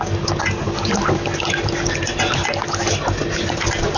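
Wooden spoon stirring thin rice-flour batter in a stainless steel bowl: liquid sloshing, with irregular light clicks and scrapes of the spoon against the bowl.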